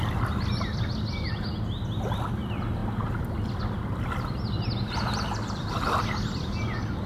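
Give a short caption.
Open-river ambience from a kayak: water lapping and trickling against the hull, with birds chirping from the shore and a steady low rumble underneath.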